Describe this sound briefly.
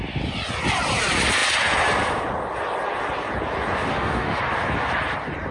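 Turbine engine of a radio-controlled HSD F-16 model jet passing overhead.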